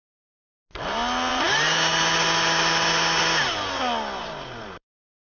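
A motor starts about half a second in and its pitch rises quickly. It runs steadily at high speed for about two seconds, then winds down with falling pitch and cuts off suddenly.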